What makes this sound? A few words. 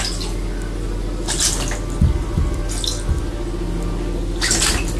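water splashing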